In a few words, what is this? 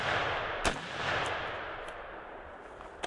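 rifle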